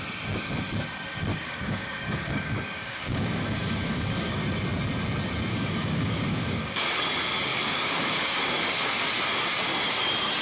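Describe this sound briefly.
Shockwave jet truck's turbojet engines running with a steady high whine. A deep rumble comes in and surges in uneven bursts as the afterburners flare.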